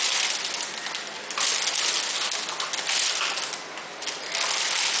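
Thin plastic shopping bag rustling and crinkling in several bursts as two kittens paw at it and wrestle on it.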